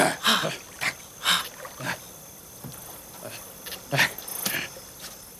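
Short, sharp yelping calls in quick, irregular succession, about eight in all, with a lull of a second or two around the middle.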